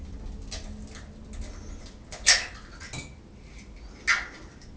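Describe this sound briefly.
Eggs being cracked into a glass bowl: a scattering of sharp taps and clinks of shell and glass.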